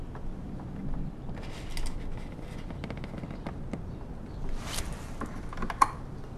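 Small clicks and rustling as hands work a jump-pack cable in behind a Honda Gold Wing's saddlebag. Near the end comes a sharp clunk: the electric saddlebag latch releasing once the jump pack powers it.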